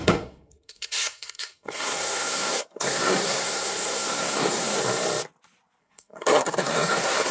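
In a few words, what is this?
drill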